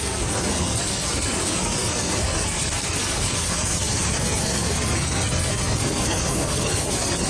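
Heavy monsoon rain pouring onto a wet road and pavement, a steady hiss. A low rumble swells and fades about three and a half to five and a half seconds in.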